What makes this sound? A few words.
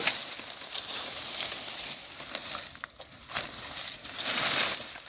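branches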